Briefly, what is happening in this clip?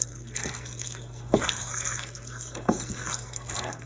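A spoon stirring thick, creamy risotto in a pot: soft wet squishing with irregular light taps and clicks of the spoon against the pan.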